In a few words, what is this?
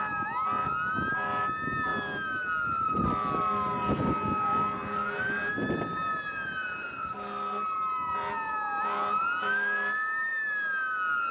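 siren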